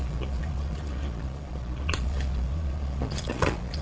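A person chewing a mouthful of stromboli, with wet mouth smacks and a few sharp clicks about two seconds in and again near the end, over a low steady hum.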